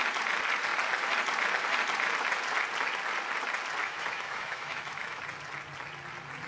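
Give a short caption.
Audience applauding.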